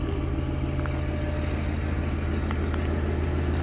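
Engine idling steadily, a low, even hum with no change in speed.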